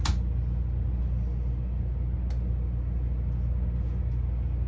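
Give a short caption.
A steady low mechanical hum runs throughout.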